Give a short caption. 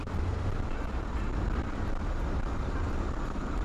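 Mobility scooter driving along a paved road: a steady, loud rough rumble of travel noise.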